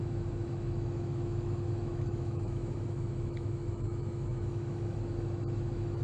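Steady low rumble of a running car heard from inside the cabin, with a constant hum over it.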